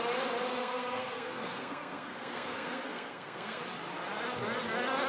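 Several 1/5-scale gas RC cars racing on a dirt track, their small two-stroke engines revving up and down with wavering, overlapping pitches. Very loud.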